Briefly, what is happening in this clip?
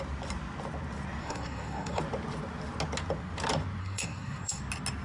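Screwdriver working the screws of an old Weiser brass doorknob handleset: scattered small metal clicks, taps and scrapes as the knob is loosened and taken off the door.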